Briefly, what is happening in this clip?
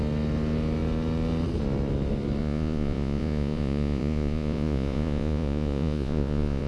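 Yamaha YZF-R125's 125 cc single-cylinder four-stroke engine, breathing through a Danmoto Carbon GP aftermarket exhaust, accelerating hard through the gears. The revs climb and drop at four upshifts, spaced further apart each time as the climb in each gear slows toward top speed, with wind rushing over the microphone.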